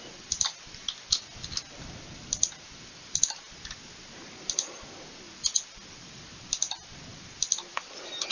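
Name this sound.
mouse click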